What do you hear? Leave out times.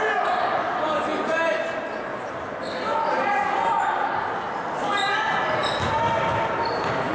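Basketball game in a gymnasium: a ball dribbled on the hardwood floor, sneakers squeaking in short high chirps, and voices of players and spectators calling out, echoing in the large hall.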